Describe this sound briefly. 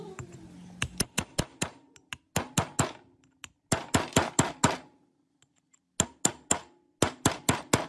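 Hammer taps on a steel pipe used as a drift, driving the hammer drill's helical gear down onto its shaft in the aluminium gear housing.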